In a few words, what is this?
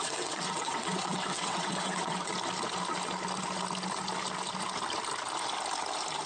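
draining coolant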